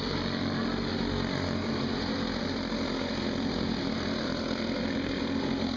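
Several junior go-kart engines running steadily at racing speed as a pack of karts circulates the track, their drone blending into one continuous sound.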